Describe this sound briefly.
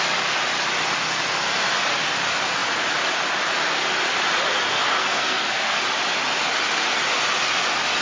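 Steady hiss of rain falling, even and unchanging.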